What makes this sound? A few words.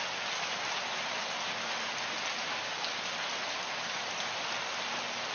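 rain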